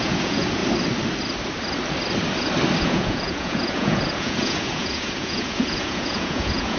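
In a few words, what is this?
lake waves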